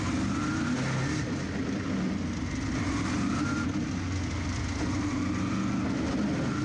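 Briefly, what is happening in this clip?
Dirt-track race car's engine heard from inside the car, loud throughout, its pitch rising and falling with the throttle in the first part.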